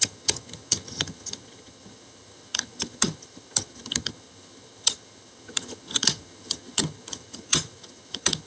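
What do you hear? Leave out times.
Lock pick and tension wrench working the pin tumblers in the keyway of a brass Lockwood 120N padlock: irregular small metallic clicks and scrapes, coming in clusters with short pauses.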